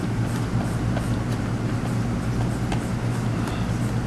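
A steady low electrical hum of room noise, with faint light scratches and ticks of a stylus being drawn across a graphics tablet.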